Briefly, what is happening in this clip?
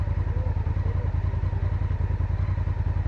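Motorcycle engine idling steadily just after being started, a fast, even pulsing throb.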